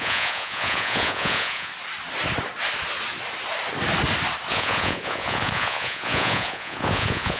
Sound effects > Other
Jacket Clothing movements
Sounds of clothes rustling, some walking movements
cloth, fabric, foley, jacket, rustle, walking